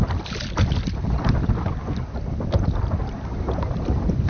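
Wind buffeting the microphone in a churning low rumble, with small waves slapping against the kayak hull in short splashes.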